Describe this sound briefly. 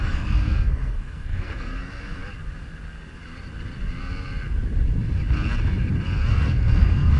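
Pre-1985 vintage motocross bike's engine, ridden hard, revving up and down as the rider works the throttle and gears, with a heavy low rumble.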